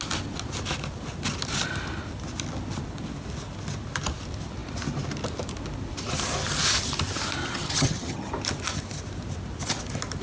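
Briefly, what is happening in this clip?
Die-cut cardstock of a pop-up card rustling and crinkling as it is folded and creased by hand, fingers and nails pressing along the folds: a run of faint scrapes and small clicks, in a few slightly louder spells.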